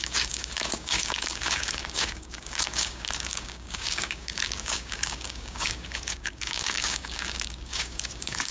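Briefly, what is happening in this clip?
Clear slime with mixed-in pieces being squeezed, pressed and stretched by hand, giving dense crackling, crinkling and sharp little clicks in quick, uneven flurries.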